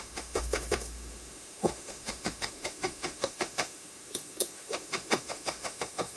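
Felting needle jabbing lightly and quickly through loose wool fibre into a foam mat: faint, quick ticks, about four or five a second. These are shallow stabs that only tack the wool in place while the template is being filled.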